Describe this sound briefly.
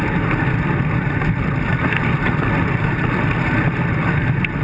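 Steady rumble of wind and tyre noise picked up by a handlebar-mounted camera on a road bike while riding, with a few faint knocks.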